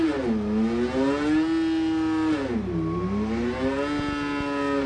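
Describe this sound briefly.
Suzuki GSX-R1000 inline-four superbike engine on a dyno, running through a full Yoshimura titanium exhaust.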